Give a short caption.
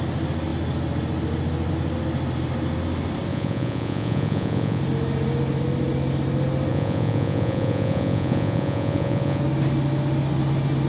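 KiHa 40 diesel railcar pulling away, heard from inside the car: the diesel engine works harder and grows louder as the car gathers speed, with a whine that climbs in pitch several times over.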